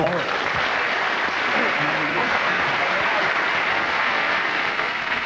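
Studio audience applauding steadily, with a few voices faintly over it near the start.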